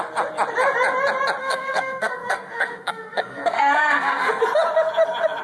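Unrestrained laughing: a rapid run of short "ha-ha" pulses, about five a second, that gives way about three and a half seconds in to longer drawn-out laughing sounds.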